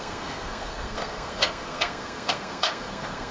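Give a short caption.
Steady outdoor rushing noise, even and unbroken.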